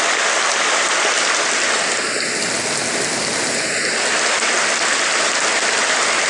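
Rain falling steadily and unbroken: a constant hiss with the odd faint drop tick.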